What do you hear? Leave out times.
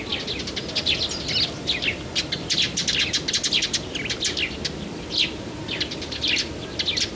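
Songbirds chirping and singing.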